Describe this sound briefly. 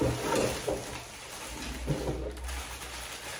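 Packaging being handled: a cardboard box and plastic-wrapped metal rack parts lifted out and rustled.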